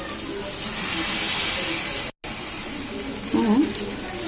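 Balamrutham dosa batter sizzling on a hot flat griddle, a steady faint hiss that drops out briefly midway, with a sharp ladle click against the pan near the end.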